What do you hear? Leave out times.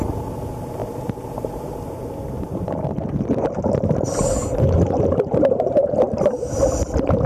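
Underwater noise picked up through a camera housing as a diver works along a boat hull: a continuous rumbling, gurgling wash of bubbles and movement against the hull.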